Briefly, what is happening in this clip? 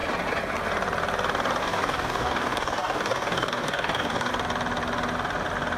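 Kubota compact track loader running and travelling on a gravel road while pushing a Bobcat grader, its engine and track rattle steadily growing louder as it approaches.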